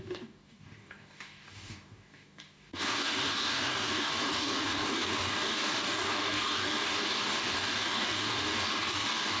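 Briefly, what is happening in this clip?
A few plastic clatters as the lid goes onto the glass blender jug.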